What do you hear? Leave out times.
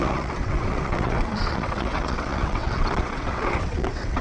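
Downhill mountain bike ridden fast down a dirt trail: wind buffeting the camera microphone in a steady low rumble, with tyres rolling over the dirt and stones and the bike rattling in many small clicks and knocks.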